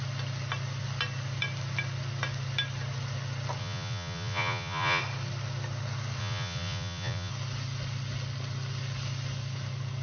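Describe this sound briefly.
Pork, carrots and cabbage sizzling in a nonstick wok as a wooden spatula stirs them.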